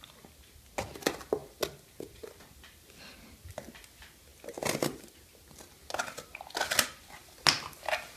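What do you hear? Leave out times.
A Cane Corso chewing a bread roll.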